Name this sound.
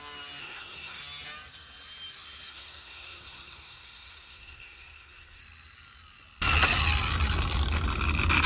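angle grinder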